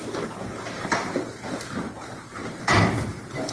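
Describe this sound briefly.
Dairy cows eating hay at a steel headlock feed barrier: steady rustling and tearing of hay.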